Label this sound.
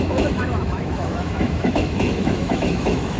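train wheels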